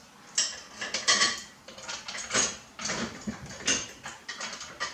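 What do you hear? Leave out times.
Metal clinking and rattling of steel parts, bolts and tools against a steel tube grill guard and its mounting brackets.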